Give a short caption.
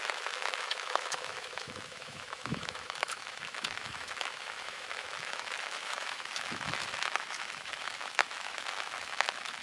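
Close-up eating sounds: chewing roasted chicken drumsticks, with spoon clinks and scrapes on a metal plate heard as many faint sharp clicks.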